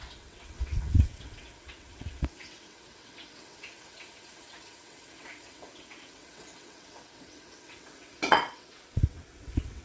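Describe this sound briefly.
Kitchen utensils knocking and clinking against pots and dishes: scattered single knocks.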